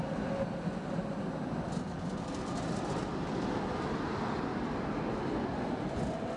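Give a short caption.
Tatra T2 tram running on street track with a steady rumble of wheels and motor.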